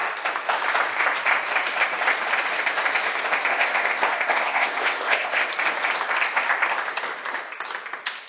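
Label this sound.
applause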